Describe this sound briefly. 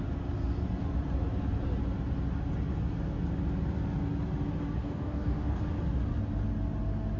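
Scania K230UB single-deck bus's diesel engine running under way, its pitch shifting up and down several times as the bus changes speed.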